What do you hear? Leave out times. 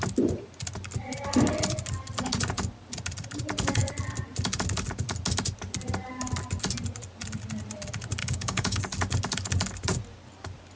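Keys of a handheld scientific calculator being pressed: a quick, irregular run of small clicks as a calculation is entered.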